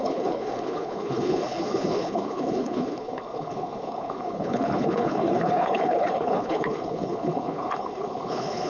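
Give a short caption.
Underwater sound of a scuba diver breathing through a regulator: a brief hiss on each breath in.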